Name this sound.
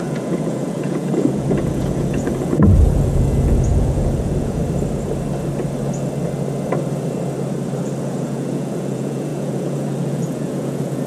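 ambience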